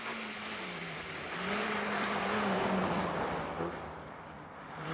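Volvo 240 rally car's engine revving hard as it slides past on snow, the engine note dipping and climbing with gear changes and throttle, loudest midway as the car passes close, over the hiss of sprayed snow and tyres. A quick run of sharp clicks about three seconds in, and the engine note rises again near the end.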